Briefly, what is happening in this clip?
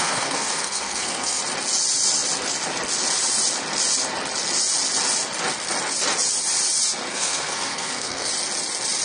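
DHC2000 oxy-acetylene torch with a number-two welding tip, its flame hissing steadily while chromoly tubing is tack-welded with filler rod.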